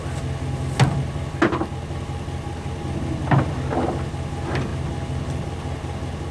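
A deer carcass being loaded into a pickup truck's bed: a few sharp knocks and clunks against the tailgate and bed, the two loudest close together about half a second in, over a steady low hum.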